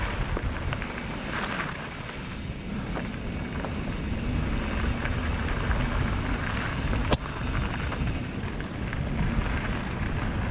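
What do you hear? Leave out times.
Wind rushing over a GoPro Hero 8's microphone while a mountain bike rolls on gravel and dirt: a steady, deep noise that keeps up without a break.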